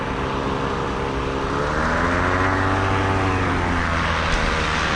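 Airboat engine and propeller running steadily, rising in pitch about two seconds in and then easing back down.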